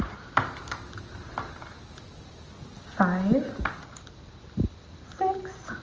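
Small, light clicks and taps of paper cutouts being picked from a plastic tray and set down on a paper worksheet on a table. A woman's voice speaks quietly twice, a little past the middle and near the end.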